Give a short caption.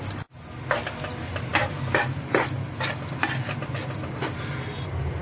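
A spatula scraping and stirring minced meat in a frying pan, with sharp clinks of utensils against metal pots, over a steady low hum.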